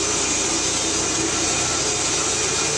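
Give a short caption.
Carpathian SM 110 band sawmill, run by an 11 kW electric motor, cutting through a log.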